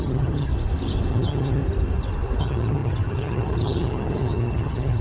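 Birds chirping, many short chirps repeating throughout, over a steady low rumble.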